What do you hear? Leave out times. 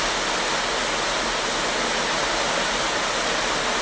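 Steady, even rushing of water churned up in a ship's wake.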